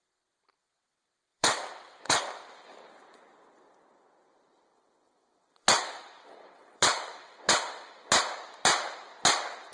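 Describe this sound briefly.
Ruger P89DC 9mm semi-automatic pistol firing ten shots, each trailing off in a long echo.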